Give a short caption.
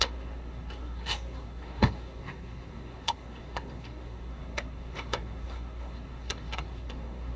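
Small, irregular clicks and taps of metal camera parts and hand tools being handled while a Zeiss Ikon Ikoflex camera is reassembled.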